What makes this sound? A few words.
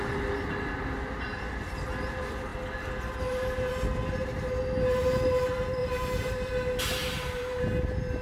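train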